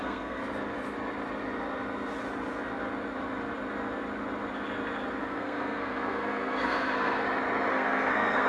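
O gauge model passenger cars rolling past on the track: a steady rolling rumble of wheels on rail with a constant hum, growing louder near the end.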